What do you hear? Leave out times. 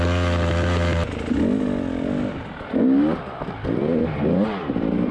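Single-cylinder two-stroke engine of a KTM 300 EXC enduro motorcycle, revving up and down as it is ridden along a forest trail.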